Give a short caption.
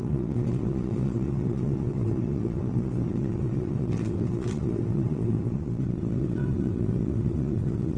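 Steady cabin roar inside an Airbus A330-900neo airliner in descent, the engine and airflow noise heard from a window seat over the wing.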